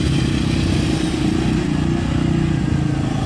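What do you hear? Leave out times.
Small dirt bike engine running as the bike rides along the street. It fades as the bike moves off.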